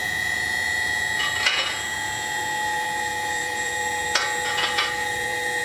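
Mobile column lifts raising a heavy truck: their drives run with a steady high whine. A few sharp clicks and rattles come about two seconds in and again around four to five seconds in.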